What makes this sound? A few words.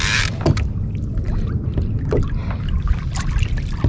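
kayak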